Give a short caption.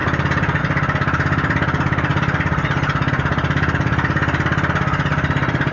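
Small boat engine of a motorized outrigger running steadily under way.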